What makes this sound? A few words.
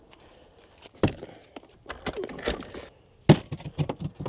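boat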